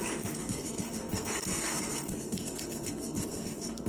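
Fingers squishing and kneading soft, oily flour-and-red-palm-oil dough in a ceramic bowl: faint, irregular squelches and light taps, over a faint steady hum.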